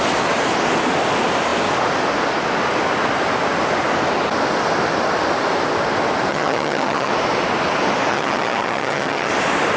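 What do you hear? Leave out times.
A steady, even rushing noise with no pitch and no distinct events, holding the same level throughout.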